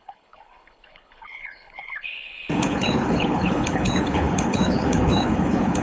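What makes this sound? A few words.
background noise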